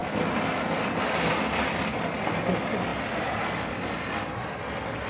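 Ground firework spraying sparks, giving a steady hiss.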